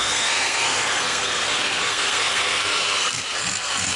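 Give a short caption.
Vacuum cleaner running with suction at its hose nozzle, a steady drone broken again and again by irregular sputtering as a cat's mouth and paws press on and partly block the nozzle opening.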